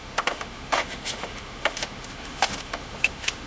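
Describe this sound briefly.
Irregular clicks, knocks and rattles of plastic wiring connectors and the metal radio chassis being handled as a car's factory radio is pulled from the dash and its connectors are worked loose, over a steady low hum.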